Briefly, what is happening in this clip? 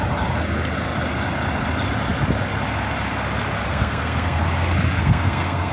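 Engine of a large vehicle idling steadily.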